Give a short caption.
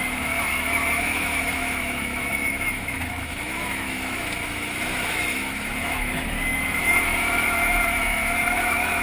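ATV engine running under load as the quad is ridden through sand and mud.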